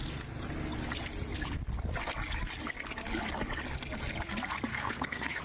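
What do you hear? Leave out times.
Water pouring steadily from a hose pipe, splashing over a child's head and into a water-filled plastic drum.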